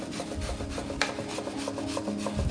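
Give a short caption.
Onion being grated on a stainless-steel box grater: quick, even rasping strokes of the onion over the grater's teeth.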